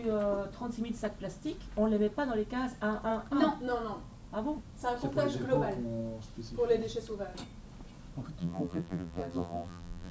Mont-Saint-Guibert, Belgique - Formation at the IBW center
A training about the "Clic-4-Wapp" project, from the Minister Carlo Di Antonio. The aim is to evaluate the state of dirt of the Walloon municipalities. The teacher explains how to count dirts in the streets, where and why. The teacher is Lorraine Guilleaume.
25 February, 11:00